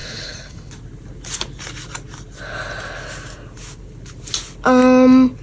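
Pokémon trading cards being handled and slid through the hands one by one: soft rustles and small flicks of card stock. About four and a half seconds in, a voice holds a short, steady hum.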